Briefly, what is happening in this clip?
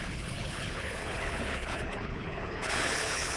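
Street ambience in rain: a steady hiss of rain and wet pavement.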